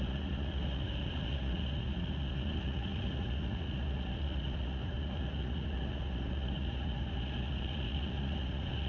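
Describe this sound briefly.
Motorcycle riding along at a steady road speed: engine running with wind and road noise, steady throughout.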